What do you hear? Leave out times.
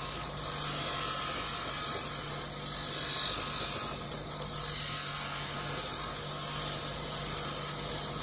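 Bench grinder running with a steady motor hum while a cut piece of buffalo horn is pressed against its stone wheel to round it, a continuous rasping grind that eases off briefly a few times.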